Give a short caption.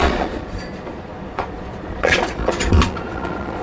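Open metal chassis of an HP 5328A frequency counter being set down and handled: a handful of knocks and metallic rattles.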